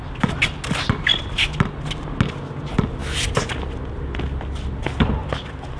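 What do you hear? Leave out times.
Basketball bouncing on an outdoor asphalt court during one-on-one play.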